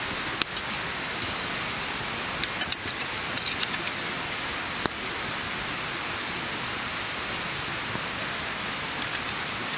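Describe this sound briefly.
Campfire burning with a steady hiss and scattered crackles and pops, along with a few light metallic clinks from a folding steel stove stand being unfolded and set in place.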